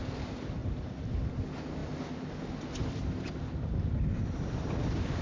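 Wind buffeting the microphone over the steady drone of the trolling boat's engine and water rushing past the hull. Two short clicks come a little before the middle.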